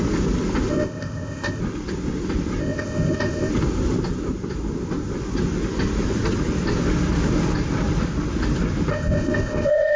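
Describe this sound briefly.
Disneyland Railroad steam locomotive running with a steady hiss and rumble.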